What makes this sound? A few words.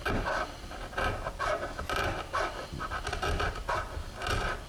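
router plane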